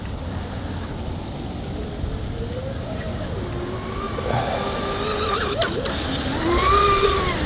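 Electric RC catamaran's brushless motor (Rocket 2948, 3450kv) whining faintly out on the water. It grows louder over the second half as the boat comes closer, and its pitch rises and falls with the throttle.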